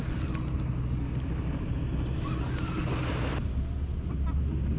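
Wind buffeting the microphone in a steady low rumble, over the wash of sea waves on the shore.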